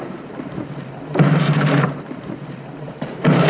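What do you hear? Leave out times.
Rough, rumbling noise in bursts.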